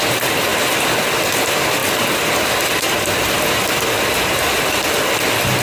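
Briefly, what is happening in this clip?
Steady rain falling on muddy ground and into a shallow puddle, with single drops splashing now and then above the even patter.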